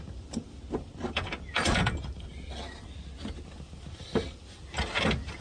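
Metal hand tools and small parts clinking and clattering as they are handled, with a loud clank about one and a half seconds in and a few more knocks near the end.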